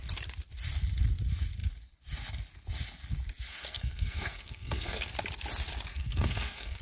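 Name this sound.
broom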